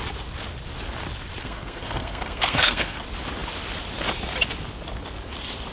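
Dry fallen leaves crunching and heavy canvas rustling as a canvas bell tent is pegged down and handled, in irregular crackles with a louder burst about two and a half seconds in, over a low steady rumble.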